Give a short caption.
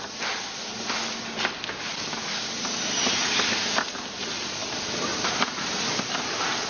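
Hard plastic furniture legs clicking and knocking as they are picked up and bagged by hand, with plastic bags rustling, over a steady machine hum and hiss in the background.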